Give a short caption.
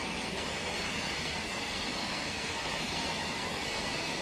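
BTPN tank wagons of a freight train rolling past at speed close by, a steady loud rumble and rattle of wheels on rail.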